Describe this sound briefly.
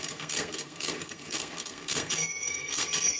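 Facit C1-13 mechanical calculator being hand-cranked through a long division, 100 divided by 7: fast clattering clicks from the crank turns and carriage shifts. Short ringing tones come several times from its bell, which rings when a subtraction goes too far during division.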